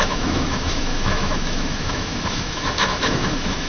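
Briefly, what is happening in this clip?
Lamy ratio 46 fountain pen with a 1960s MK steel nib writing upside down (reverse-nib writing) on 160 g Clairefontaine DCP paper: faint, irregular scratching of the pen strokes. With the nib reversed there is little feedback, and the line is extra fine.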